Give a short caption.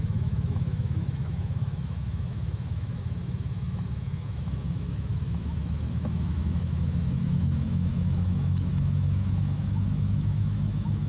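A steady, high-pitched insect drone over a low, steady engine-like rumble.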